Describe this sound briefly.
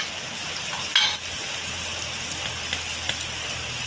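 Squid simmering in coconut milk in a wok: a steady sizzle with scattered sharp pops and crackles as the sauce comes to a bubbling boil.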